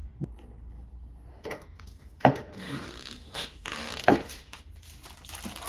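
Clear plastic sealing film being slit and peeled off a cardboard laptop box: the film crinkles and rustles, with two sharp snaps about two seconds apart.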